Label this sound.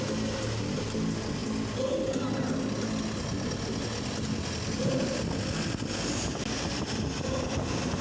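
wind noise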